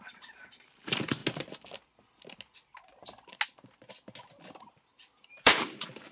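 A wild turkey gobbler gobbles loudly for about a second, a sharp click follows a couple of seconds later, and near the end a single shotgun shot goes off, the loudest sound, dropping the bird.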